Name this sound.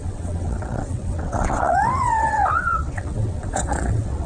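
cat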